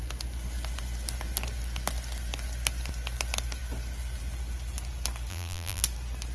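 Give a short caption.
Cooked rice pressed thin in a pan, crackling and sizzling with irregular small pops as it toasts into a nurungji crust, over a steady low hum.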